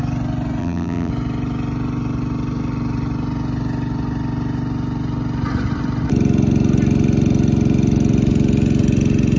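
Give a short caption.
Small petrol engine of a portable water pump running steadily while it drains a pond.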